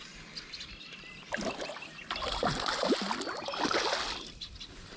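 A hooked fish thrashing and splashing at the water's surface as it is reeled in close to the bank, a run of irregular splashes from about one and a half seconds in until near the end.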